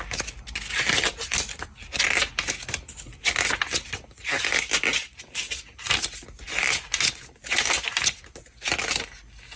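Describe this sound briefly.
Pages of a thin paper rulebook booklet being flipped quickly one after another.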